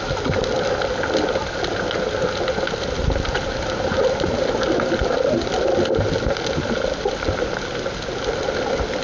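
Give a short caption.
Water sloshing and gurgling around a small fishing boat, with scattered knocks.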